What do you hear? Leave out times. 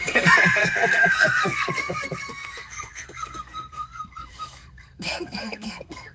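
Several people laughing hard together in quick rhythmic bursts, with one high-pitched laugh riding on top.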